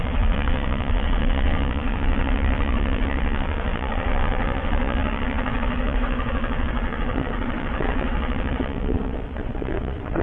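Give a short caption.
An engine running steadily in the background.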